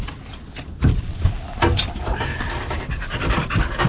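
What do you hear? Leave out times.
A dog panting in the boat, with several sharp knocks.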